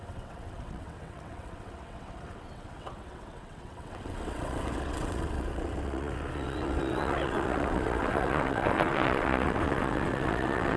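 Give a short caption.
Wind buffeting the microphone of an action camera held out on a selfie stick from a moving motor scooter, over the scooter's engine running.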